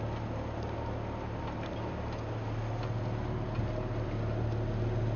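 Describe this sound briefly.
Twin Scania diesel engines of a patrol boat running hard at high speed, close to 40 knots: a loud steady low drone over the rush of water and wind.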